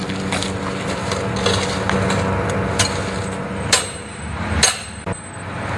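Hammer driving a metal stake into the ground: three sharp, ringing metallic strikes about a second apart in the second half. Before them there is a steady low drone.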